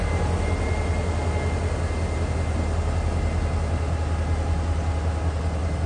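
Norfolk Southern diesel locomotives rolling slowly past, their engines running with a loud, steady low rumble. A short hiss comes in near the end.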